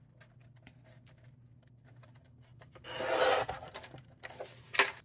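Sliding paper trimmer's blade carriage drawn along its rail, slicing through a sheet of pink card with a short rasping swish about two and a half seconds in. A sharp click follows near the end.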